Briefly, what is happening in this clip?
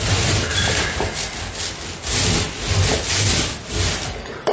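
Paint roller rolling paint onto an OSB wall panel: repeated back-and-forth rubbing strokes.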